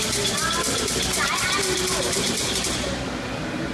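Thai fortune sticks (siam si) rattling in their cylinder as it is shaken fast and evenly, about ten shakes a second. The shaking is meant to make one numbered stick fall out, and it stops about three seconds in.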